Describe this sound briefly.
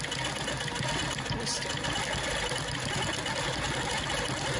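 Longarm quilting machine stitching steadily, its needle and ruler foot moving up and down in a fast, even rhythm as the head is guided along an acrylic ruler.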